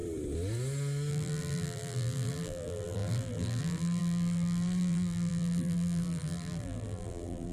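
Two-stroke chainsaw revving: it climbs to full throttle about half a second in and holds, dips briefly near three seconds, climbs again and holds a little higher, then falls back near seven seconds before revving again at the end. This is the saw cutting up fallen tree branches.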